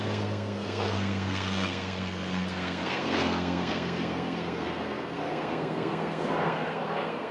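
Avro Lancaster bomber flying past, its four Rolls-Royce Merlin piston engines making a steady deep drone that begins to fade near the end.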